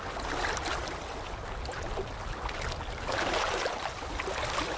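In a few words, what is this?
lake water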